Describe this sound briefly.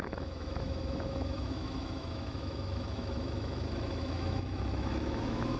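Motorcycle engine running at low speed.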